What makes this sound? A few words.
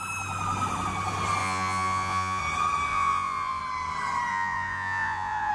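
fire engine siren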